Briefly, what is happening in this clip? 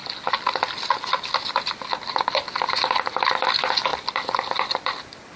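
A thin stick stirring clear slime glue and blue colouring in a plastic bowl, clicking and scraping against the bowl in quick runs of ticks.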